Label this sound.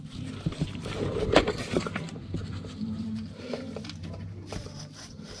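hand tools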